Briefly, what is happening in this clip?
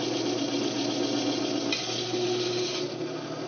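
Gryphon C-40 diamond band saw running, its thin diamond blade grinding through a glass bottle over a steady motor hum.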